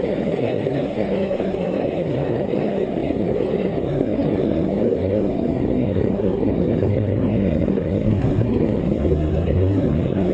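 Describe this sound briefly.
Onboard sport motorcycle slowing into the pit lane.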